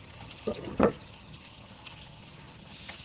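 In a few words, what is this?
frying pan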